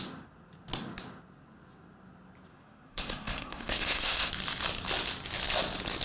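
A single sharp click about half a second in, then a trading-card pack's foil wrapper crinkling and tearing as it is opened, starting about two and a half seconds in.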